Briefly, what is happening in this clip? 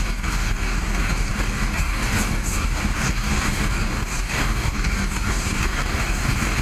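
Harley-Davidson Road Glide's V-twin engine running steadily while the bike is ridden along the road, mixed with wind noise on the microphone.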